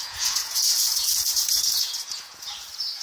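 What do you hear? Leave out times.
Irregular scuffing and crunching of feet and dogs' paws on loose gravel and a paved garden path: a busy, crackly rustle with no barking.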